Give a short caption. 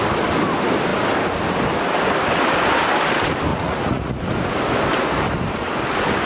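Small waves washing in over a pebble shore, with wind buffeting the microphone.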